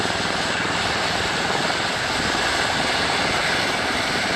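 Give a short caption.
Airbus EC145 T2 helicopter running steadily on the helipad, its twin turboshaft engines and rotors giving a loud, even noise.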